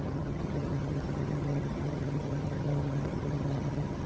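Steady low rumble of an East Midlands Railway passenger train running along the track, heard from inside the carriage, with a faint steady hum over it.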